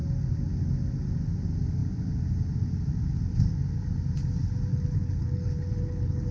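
Steady low rumble with a faint steady hum through it, and two light clicks a little past halfway.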